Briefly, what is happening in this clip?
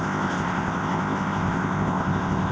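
A river boat's engine running steadily under way: an even, loud drone with a constant low hum.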